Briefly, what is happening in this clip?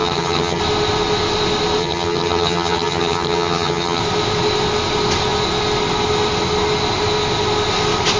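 Tram heard from on board: steady running noise with a constant whine.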